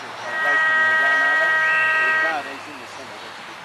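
A ground horn sounds one steady blast of about two seconds, the signal to start the quarter's play. Voices of the crowd carry under it.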